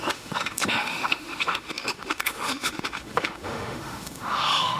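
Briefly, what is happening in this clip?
Close-miked eating: a person biting, gnawing and chewing meat off pork back bones from a stew. The noises are wet and irregular, with crunching and scraping, in short bursts one after another.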